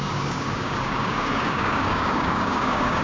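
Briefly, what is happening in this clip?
Road traffic.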